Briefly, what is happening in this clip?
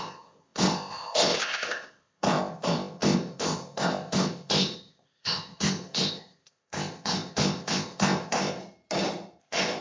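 Hammer blows on a flat metal bar clamped in a bench vise, bending it over the vise jaws into an L-shaped mounting bracket.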